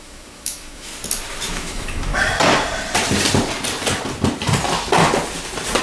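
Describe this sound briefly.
Objects being handled.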